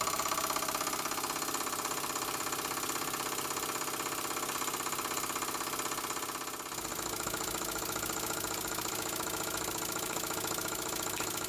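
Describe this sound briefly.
KMV SD01 vertical toy steam engine running steadily on live steam under load, driving a model fan through a spring belt: a fast, even mechanical whirr.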